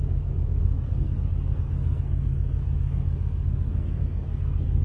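A large engine running steadily at constant speed: a deep, even rumble.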